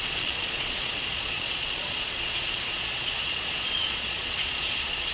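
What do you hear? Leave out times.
Crickets trilling steadily in one high, even band, with short bird chirps scattered over it now and then.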